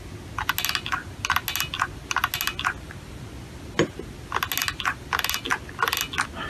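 Hot glue gun's trigger and feed mechanism clicking as glue is squeezed out. It comes in short runs of quick clicks about once a second, with one sharper single click about three and a half seconds in.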